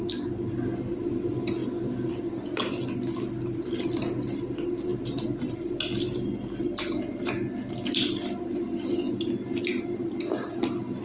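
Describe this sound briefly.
Wet squishing, with scattered small clicks and smacks, as rice and thin chicken gravy are mixed by hand on a steel plate and eaten, over a steady low hum.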